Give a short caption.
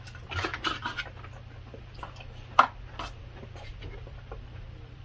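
Close-up eating sounds: chewing a mouthful of food, with sharp clicks of a metal spoon and fork against plastic takeout trays. The sounds come scattered.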